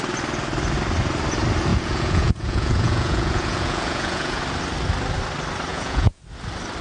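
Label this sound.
engine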